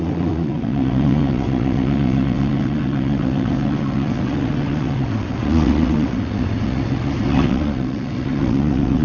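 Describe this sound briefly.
A car's engine running and being revved as the sedan is driven slowly away, its pitch rising and falling again and again.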